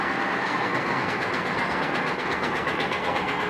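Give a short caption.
A diesel engine running steadily: a loud, even mechanical clatter that holds the same speed throughout.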